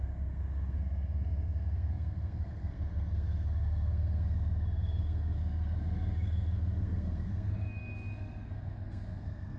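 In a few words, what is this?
freight train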